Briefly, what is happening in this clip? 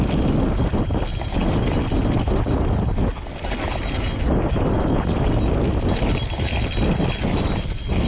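Gravel bike rattling and clattering over a bumpy, narrow grass-lined singletrack, with steady wind rush on the microphone.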